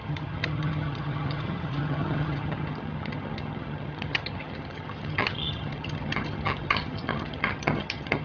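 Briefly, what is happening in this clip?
Shredded-potato hash brown batter frying in hot oil in a pan, a steady sizzle.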